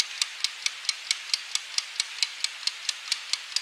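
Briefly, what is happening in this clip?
Mechanical wind-up kitchen timer's clockwork ticking, faint, quick and perfectly even as it counts down.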